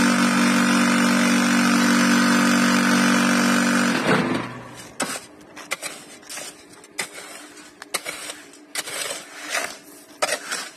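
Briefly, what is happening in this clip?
Electric vibrator motor on a cinder-block making machine running with a steady, loud hum, shaking the mould to compact the concrete mix.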